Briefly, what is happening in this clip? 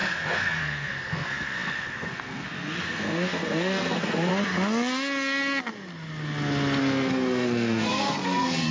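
A small off-road vehicle engine being revved hard.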